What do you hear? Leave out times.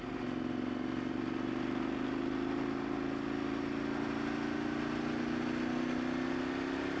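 Ducati 848 EVO's L-twin engine running under load while riding, its pitch easing off and climbing back several times with throttle and gear changes.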